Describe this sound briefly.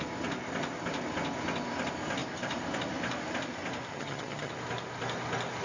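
Iowa-style high-speed barbed wire machine running: a fast, dense clatter over a steady hum.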